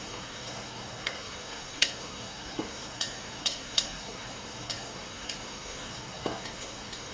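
Glass stirring rod clinking against the inside of a glass beaker: about a dozen light, irregular clinks, some with a brief high ring, the loudest close to two seconds in.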